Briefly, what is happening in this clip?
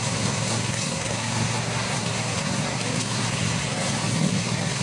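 Grillo Climber ride-on high-grass mower running steadily as it mows through tall dry grass and weeds, a constant engine hum with a noisy wash over it.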